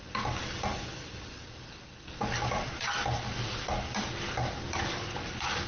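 A spoon scraping and knocking against the pan while stirring tinde (round gourd) curry frying in ghee, over a soft sizzle. The curry has reached the stage where the ghee separates. A couple of knocks come about half a second and half a second in, then stirring becomes brisk and continuous from about halfway.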